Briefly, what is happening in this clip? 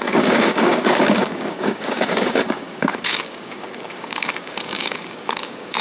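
Hands working loose potting soil among eggshells, seashells and a glass dish: rustling and crinkling handling noises with scattered small clicks and taps.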